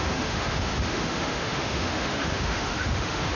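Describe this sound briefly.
A tall waterfall pouring down a cliff face: a steady, even rush of falling water, with an uneven low rumble underneath.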